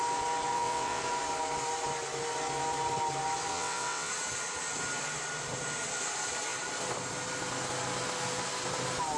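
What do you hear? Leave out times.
Portable bandsaw sawmill's engine running steadily.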